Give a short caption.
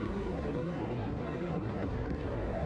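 Honda 270 cc single-cylinder four-stroke kart engine running under racing load, its pitch rising and falling several times as the kart accelerates and slows, with wind buffeting the microphone.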